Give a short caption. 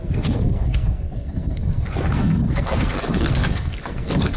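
Knocks, clatter and water noise on a fishing kayak, with a low rumble of wind on the microphone.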